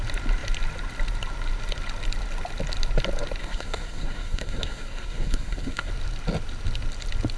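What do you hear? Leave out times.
Underwater ambience heard through a camera's waterproof housing: a steady low rumble with scattered faint clicks and crackles, and a faint steady whine.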